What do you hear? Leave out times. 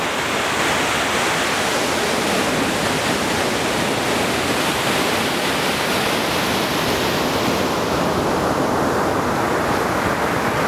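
Ocean surf washing onto a sandy beach.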